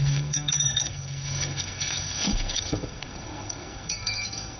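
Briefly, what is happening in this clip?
Steel tools clinking against a brake caliper and its piston wind-back tool as they are handled.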